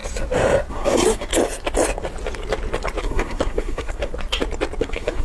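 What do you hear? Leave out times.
Close-miked chewing and biting of spicy noodles and rice, a steady stream of small wet mouth clicks.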